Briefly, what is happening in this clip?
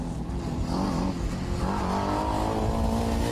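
Engine of a compressed-natural-gas-fuelled single-seat race car running as the car is driven: a steady rumble.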